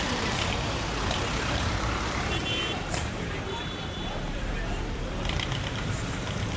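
Outdoor street ambience: a steady wash of road traffic with indistinct voices, and a couple of brief faint high tones about two and a half seconds in.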